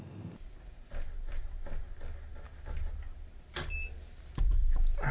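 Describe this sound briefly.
Workbench handling noises as the soldering iron is taken away and the circuit board is picked up off the mat.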